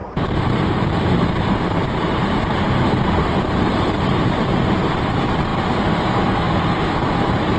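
Steady road and engine noise of a moving car, starting abruptly about half a second in.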